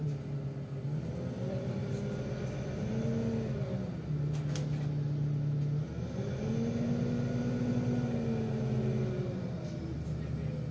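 NefAZ 5299 city bus engine heard from inside the passenger cabin, its note rising and falling several times as the bus pulls away, eases off and speeds up again in slow traffic. A couple of sharp clicks stand out, one right at the start and one about four and a half seconds in.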